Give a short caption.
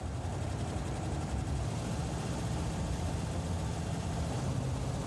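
The Plymouth Duster's 440 cubic-inch big-block V8 runs while driving, heard from inside the cabin. Its low, steady note changes in strength a few times as the throttle varies.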